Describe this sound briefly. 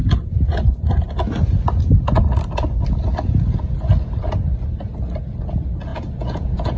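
Hand bit ratchet clicking in short irregular runs as it undoes the screws of a plastic rotary isolator cover.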